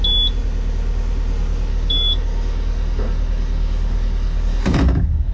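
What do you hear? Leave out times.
Kubota SVL75-3 track loader's turbo-diesel engine idling steadily just after start-up with turbo protection on.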